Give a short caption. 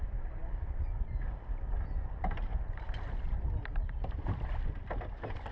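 Steady low rumble of wind and water on the microphone in a small fishing boat.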